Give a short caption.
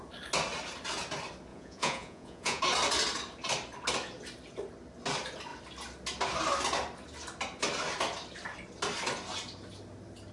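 Metal spoon and cooking pot clattering at the stove.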